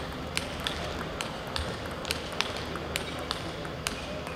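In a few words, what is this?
table tennis ball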